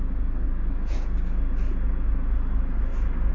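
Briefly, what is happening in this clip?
Low steady rumble of an approaching diesel locomotive hauling tank wagons, slowly growing louder.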